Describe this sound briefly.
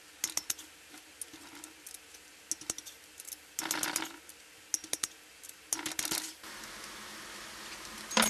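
Steel hand tools working the cylinder-head bolts of a Honda 125 twin engine: a 12 mm spanner and a socket wrench loosen the camshaft-holder bolts a quarter turn at a time. The work gives scattered short metallic clicks and clinks.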